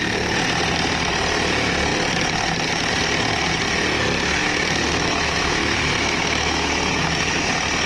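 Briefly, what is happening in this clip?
Cordless power tool running with a steady motor whine against wood framing.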